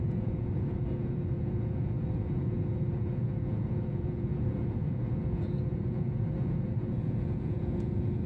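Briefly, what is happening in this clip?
Steady cabin noise inside an Airbus A320neo moving on the ground: a dense low rumble with a steady engine and air-system hum at idle, holding level with no rise in power.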